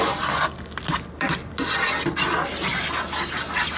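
Black plastic spoon stirring diced vegetables through a thick roux gravy in a frying pan, scraping along the pan, with a few sharp knocks against it, the loudest about one and a half seconds in.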